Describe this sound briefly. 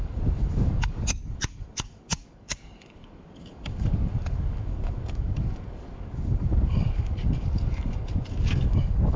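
Steel oyster hammer knocking against oyster shells.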